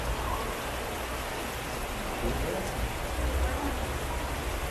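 Heavy rain pouring down in a steady, even hiss, with a low rumble underneath.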